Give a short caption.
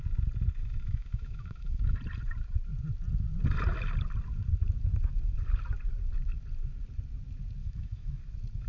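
Water heard from a submerged camera: a steady, muffled low rumble of water moving against the camera.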